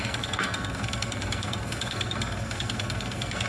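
Wooden Ashford Elizabeth 2 spinning wheel running under steady treadling, its flyer and bobbin turning with a low rumble and fine regular ticking. The spinner takes the wheel's noise for a sign that it needs oiling and is a bit out of balance.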